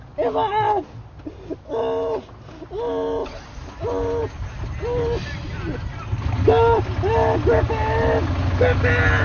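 A person's voice giving short repeated moaning cries, about one a second, each on a steady pitch. In the second half a low rumble, the golf cart running, grows under them.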